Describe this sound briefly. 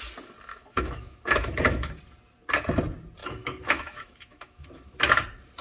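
Irregular metal clunks, knocks and scraping from hands-on work at a pickup's front suspension, as a floor jack raises the lower control arm and the lower ball joint is worked back into the steering knuckle.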